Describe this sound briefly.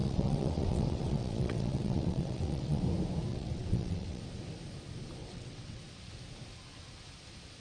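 Thunder rolling.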